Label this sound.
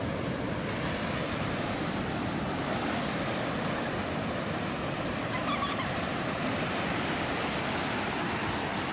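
ocean waves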